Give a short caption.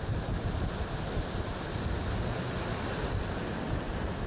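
Wind buffeting the microphone in a flickering low rumble, over the steady wash of choppy, breaking sea.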